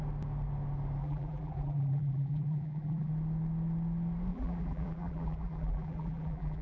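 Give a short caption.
Car engine and road noise heard from inside the cabin while driving. The engine's pitch rises and falls slowly as the throttle changes.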